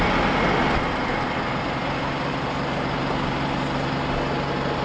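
Street traffic noise, with a large diesel engine idling steadily and giving a low, even hum.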